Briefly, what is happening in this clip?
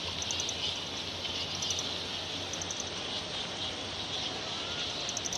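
Dense high-pitched chatter of a straw-coloured fruit bat (Eidolon helvum) colony on the wing.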